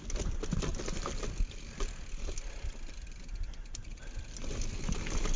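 Giant mountain bike rolling fast over a rough, rooty trail, its frame and drivetrain rattling and clicking over the bumps above a steady low rumble of tyres and wind. It is the crickety, clackety noise the rider notices in this bike, though it is less than a year old.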